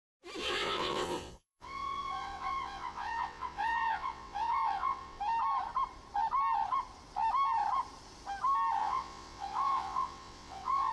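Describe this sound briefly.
A string of different animal calls.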